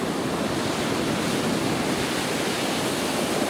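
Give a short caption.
Gentle surf.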